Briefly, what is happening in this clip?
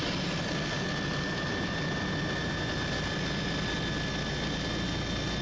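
Helicopter in flight heard from inside the cabin: a steady, loud drone of rotor and engine with a constant high whine running over it.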